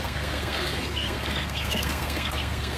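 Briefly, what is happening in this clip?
Ducklings peeping: many short, high chirps in irregular succession.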